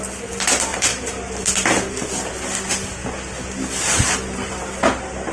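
Black plastic shipping bag crinkling and rustling as it is pulled off a cardboard box, with irregular sharp crackles.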